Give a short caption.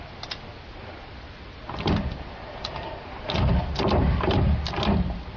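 Irregular metallic clunks and knocks with some scraping as the failed, metal-packed differential gears of a 1995 Ford Ranger's 7.5-inch rear axle are handled.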